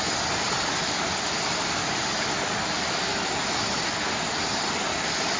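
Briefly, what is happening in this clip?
Steady outdoor background noise with a constant high-pitched hiss, unchanging throughout.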